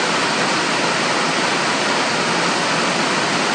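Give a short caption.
Steady rushing of river water.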